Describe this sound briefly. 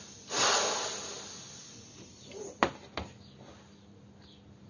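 Workshop handling noises from work on a brake caliper.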